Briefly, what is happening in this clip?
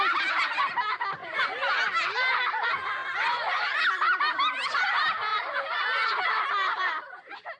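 High-pitched laughter and giggling that goes on almost without a break.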